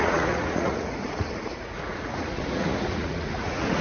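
Small lake waves washing onto a sand and pebble beach, a steady wash that swells near the start and again near the end.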